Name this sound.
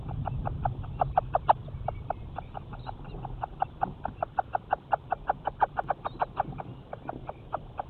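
owl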